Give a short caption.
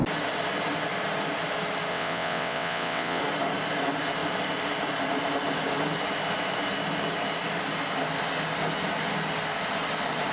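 A few knocks.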